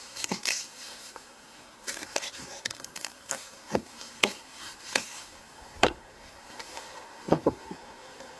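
Knife cutting and jointing a raw lamb carcass on a wooden cutting board: irregular sharp knocks and taps of the blade and meat against the board. A heavier thump comes about two-thirds of the way in and a quick double knock near the end.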